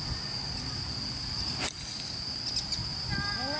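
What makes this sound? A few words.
golf shot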